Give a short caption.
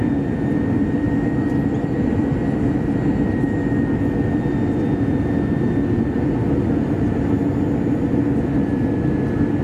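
Steady cabin noise inside an Airbus A320-214 with CFM56-5B engines: an even rumble of engines and airflow, with a faint high whine that drifts slightly in pitch.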